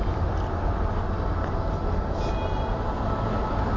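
Steady low rumble of a moving road vehicle: engine and road noise, with a brief faint high tone about halfway through.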